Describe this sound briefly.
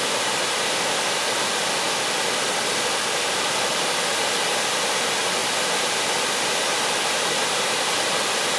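Ban Gioc Falls, a wide multi-tiered waterfall, pouring over its cascades into the river pool: a steady, even rush of falling water.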